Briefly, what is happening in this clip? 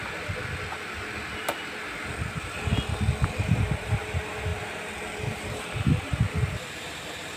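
Galvanized steel strips and small brass screws and hooks clinking and tapping against each other as they are handled on a wooden table, with scattered sharp metallic clicks.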